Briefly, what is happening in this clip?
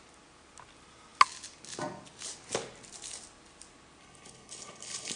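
Cardboard phone box, paper and scissors being handled on a stone countertop.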